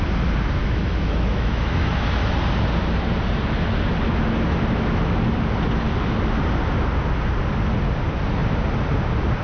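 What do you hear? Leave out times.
Dense city road traffic: a steady loud rumble of engines and tyres.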